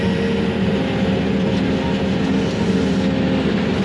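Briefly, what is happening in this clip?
Excavator diesel engine and hydraulics running steadily with a low hum, heard from inside the operator's cab while the machine loads brush with its grapple.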